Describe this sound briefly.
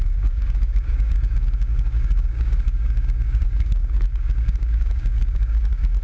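PGO Bugracer 500i buggy: a few knocks.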